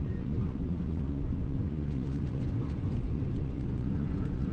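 Steady low rumble of a State Railway of Thailand passenger train running, heard from inside the carriage, with faint crinkling of a plastic bag being handled.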